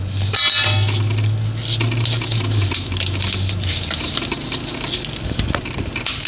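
Blue crab shells clicking and knocking against one another and against a steel pot as gloved hands pick through the scalded crabs, with a few sharp clinks.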